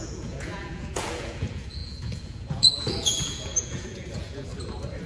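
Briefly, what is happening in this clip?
Indoor volleyball play in a gymnasium: a ball being struck and bouncing on the hard court floor again and again, with sneakers squeaking and players calling out. Everything echoes in the large hall.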